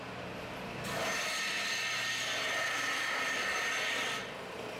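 A shop power tool grinding metal: a steady, loud, hissing whine that starts about a second in and cuts off abruptly about four seconds in, with a quieter machine hum before and after.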